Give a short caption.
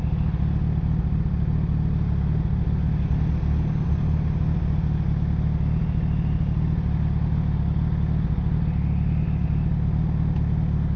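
Kawasaki ZX-10R's inline-four engine with a Graves race exhaust, running at a steady engine speed as a deep, even rumble that neither rises nor falls.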